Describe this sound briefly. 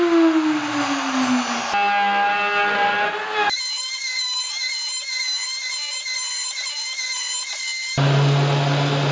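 Homemade CNC router milling grooves in a wooden piece.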